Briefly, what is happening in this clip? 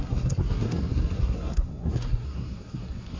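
Mountain bike running fast down a dirt trail: wind buffeting an action camera's microphone over a steady rumble of tyres on the ground, with scattered sharp clicks and rattles from the bike.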